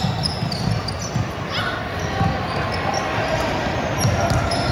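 Basketball dribbled on a gym's hardwood court: a series of dull bounces at an uneven pace, with a few short high sneaker squeaks and the faint hum of a large hall.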